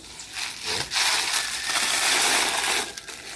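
Rustling and crinkling of a bag being rummaged through by hand, lasting about two seconds, starting about half a second in and loudest near the end.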